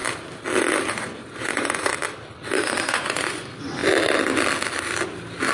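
A person chewing dry lump charcoal, a gritty crunch about once a second without pause.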